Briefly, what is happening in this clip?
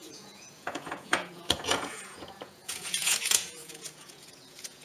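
Kitchenware being handled and set down on a table: a plastic funnel and bowl knocking and clattering in a string of short clicks and knocks.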